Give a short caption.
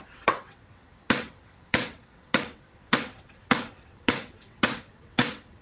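Blacksmith's hand hammer striking a red-hot hoe blade on a small anvil.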